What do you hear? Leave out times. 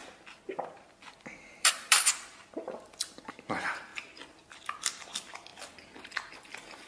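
Noodles slurped up from a bowl of soup in a dozen or so noisy gulps.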